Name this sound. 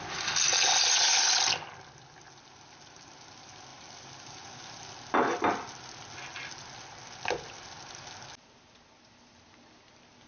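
frying food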